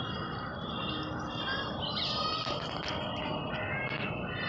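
Birds calling and chirping in the background over an outdoor hum, with a few sharp clicks in the second half.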